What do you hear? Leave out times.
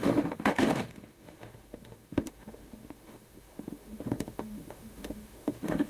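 Handling noise from plastic Littlest Pet Shop figurines being moved by hand: irregular rustles, taps and small knocks.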